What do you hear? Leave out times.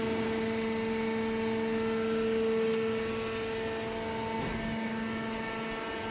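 Hydraulic baler's electric motor and hydraulic pump running, a steady humming whine with a strong even pitch.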